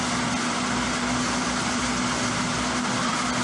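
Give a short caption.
Steady machine hum: a constant low tone over an even hiss, unchanging throughout.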